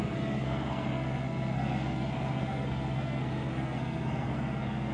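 Tractor diesel engine running steadily, hauling a heavily loaded trolley.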